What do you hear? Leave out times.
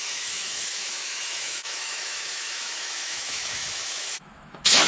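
A homemade flap sander spun by an electric drill, abrading carved poplar: a steady hiss with a faint whine.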